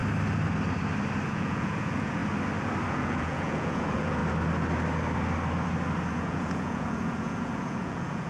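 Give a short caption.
A road vehicle driving past.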